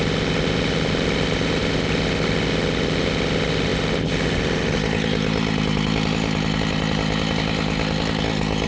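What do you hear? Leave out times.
Chainsaw on a chainsaw mill running steadily as it rips along the top of a log, taking off the top slab.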